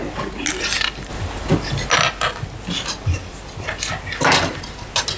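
A few scattered small knocks and clatters with light rustling from people moving at a meeting table and chairs, the loudest knock about four seconds in.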